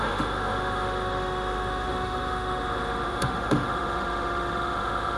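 Steady electrical mains hum with many evenly spaced tones, and two faint mouse clicks about three and a half seconds in.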